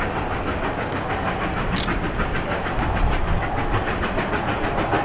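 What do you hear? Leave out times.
Two Victorian Railways R class steam locomotives working hard on the climb, their exhaust chuffing in a rapid, even beat over a steady hiss and rumble.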